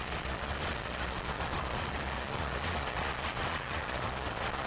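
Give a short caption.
RS-25 liquid-hydrogen/liquid-oxygen rocket engine firing continuously during a long-duration hot-fire test, about four minutes into the burn.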